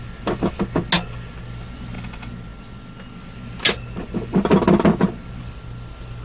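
Handling noises from a plastic hand mirror and makeup being moved about close to the microphone: a few clicks near the start, one sharp click about three and a half seconds in, then a quick run of small taps, over a steady low hum.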